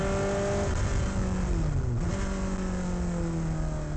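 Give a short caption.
Dallara Formula 3 car's Alfa Romeo four-cylinder racing engine, heard onboard at speed.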